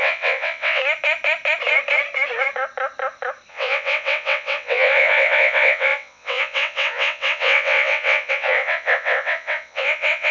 綠屋民宿, 桃米里 Taiwan - Frogs chirping
Frogs chirping, Ecological pool
Zoom H2n MS+XY